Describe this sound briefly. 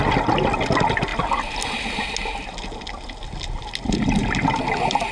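Scuba diver breathing through a regulator underwater.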